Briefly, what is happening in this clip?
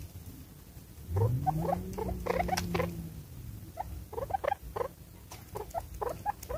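Spurfowl beaks pecking at a plastic-bottle seed feeder on a wooden stump: faint, irregular quick taps and scratches in clusters.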